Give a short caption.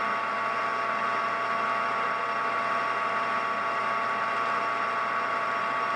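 Metal lathe running steadily while a turning tool takes a cut along a mild steel bar. The motor and gear train give an even, unchanging whine with several steady tones.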